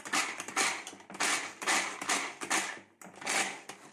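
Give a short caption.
Almonds being chopped in a pull-cord manual food chopper.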